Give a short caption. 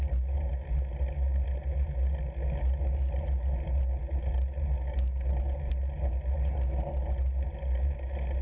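Fat bike rolling across packed snow on lake ice: a loud, steady low rumble of wind on the microphone over the hum of the wide tyres, with scattered clicks and rattles from the bike.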